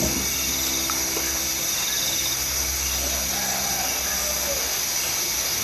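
A short rush of breath blown into a wood cooking fire to liven it, ending under half a second in. Then a steady chorus of night insects chirping, with a few faint ticks.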